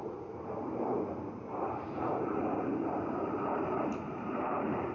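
Twin-engine jet airliner passing overhead at altitude: a steady, distant rushing rumble of jet engines whose loudness wavers slightly, with a couple of faint clicks.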